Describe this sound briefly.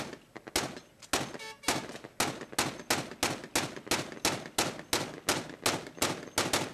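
Gunfire.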